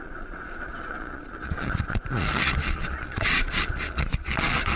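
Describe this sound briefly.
Goliath roller coaster train being hauled up the chain lift hill, the lift running with a steady hum and rumble.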